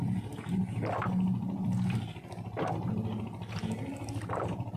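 Fishing reel being cranked against a heavily loaded line, in three short bursts about every second and a half to two seconds, over a steady low drone.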